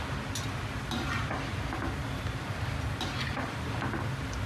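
Moong dal fritters sizzling in hot oil in a steel kadai, while a slotted spoon and wire-mesh strainer clink and scrape against the pan as the fritters are lifted out, about seven sharp clinks in all.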